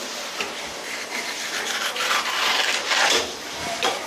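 Fillet knife scraping and rasping along a cutting board as it runs under a sea bass fillet. The scrape swells to its loudest about three seconds in, and there is a short knock about four seconds in.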